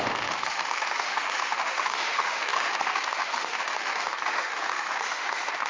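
Concert audience applauding, a dense steady clapping that sets in as the band's final chord dies away in the first half-second.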